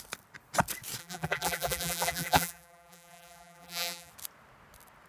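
Knife spine scraping a ferrocerium rod to throw sparks onto tinder: a rapid run of short scrapes over the first two and a half seconds, then one longer scrape about four seconds in.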